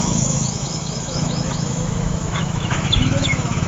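Birds chirping: a quick run of six repeated chirps in the first half, then a few scattered calls, over a steady low rumble.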